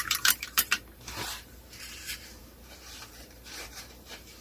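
Paintbrush knocking and swishing in a jar of rinse water: a quick flurry of small clicks and rustles in the first second, then a few faint rubs.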